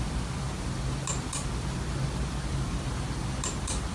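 Wireless computer mouse button clicking over near silence: two pairs of quick clicks, one about a second in and one near the end.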